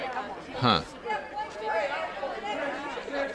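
Spectators chattering indistinctly, several voices overlapping. About half a second in, one short, louder sound falls steeply in pitch.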